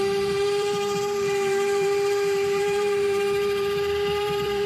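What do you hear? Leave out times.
Hyper Tough random orbital sander running steadily on the face of a wooden chopping board, a constant motor whine that holds nearly one pitch.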